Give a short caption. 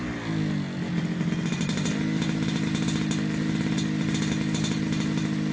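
Yamaha RX-King two-stroke single-cylinder engine breathing through an aftermarket Creampie RM-type aluminium exhaust, idling. The revs creep up.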